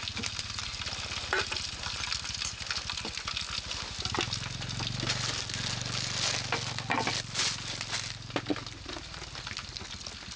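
Meat sizzling on a grill over a wood fire, a steady hiss dotted with sharp pops and crackles, over a low rumble.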